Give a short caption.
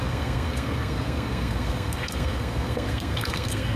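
A spatula stirs a thick, creamy sauce in a pot, making wet squishing sounds and short clicks against the pan.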